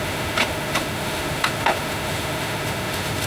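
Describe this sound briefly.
Scattered, irregular light clicks and ticks over a faint steady hiss.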